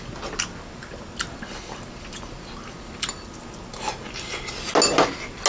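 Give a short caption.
Eating noodle soup: chopsticks clicking against bowls, with chewing and slurping of udon.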